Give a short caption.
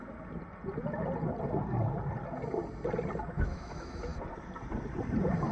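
Scuba diver breathing underwater through a regulator.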